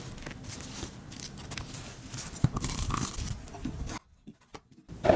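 Crisp-crusted baked cheese mochi ball torn open by hand, its crust crackling for a few seconds. After a short pause there is a louder crunch, and a single chime note begins just before the end.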